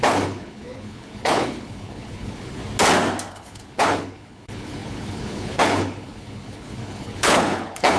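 Pistol shots from a Ruger LCP (.380 ACP) and a Ruger LC9 (9mm) fired from both hands, about eight sharp reports spaced a second or so apart, two of them close together near the end. Each shot rings off the walls of an indoor range.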